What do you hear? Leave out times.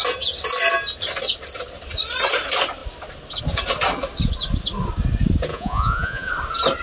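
Chickens in the yard.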